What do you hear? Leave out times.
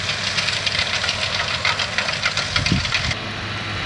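A tractor engine runs steadily under load, driving a Pronar N161/3 muck spreader's rear beaters, with a dense crackling clatter of manure being flung out.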